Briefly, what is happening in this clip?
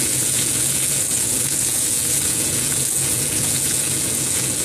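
Sliced onions sizzling steadily in hot oil in a stainless steel kadhai while a steel spatula stirs them, scraping and knocking against the pan a few times.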